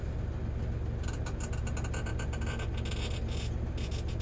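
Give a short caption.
Truck engine running steadily, heard from inside the cab, as the clutch is let out little by little to move off.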